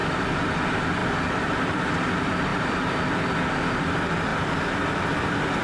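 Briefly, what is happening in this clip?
Steady in-flight cabin noise of a Cessna Citation M2: the two rear-mounted Williams FJ44 turbofans running at a constant setting under the rush of airflow, with a few faint unchanging tones.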